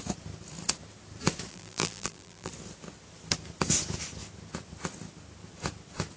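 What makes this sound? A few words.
rustling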